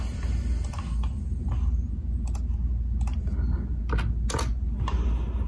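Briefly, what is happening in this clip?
Sparse keystrokes on a computer keyboard and clicks, over a steady low hum.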